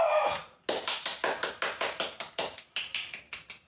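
A vocal sound ends in the first second, then a run of quick hand claps, about five a second, growing fainter over three seconds.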